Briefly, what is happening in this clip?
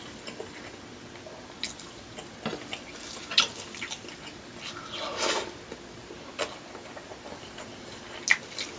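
Close-miked chewing and wet mouth smacking of a person eating soft, sauced beef stew and rice, with many irregular short smacks and clicks.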